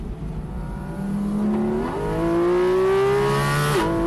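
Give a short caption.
Car engine heard from inside the cockpit, pulling hard at full throttle with its pitch climbing and dropping back at each upshift.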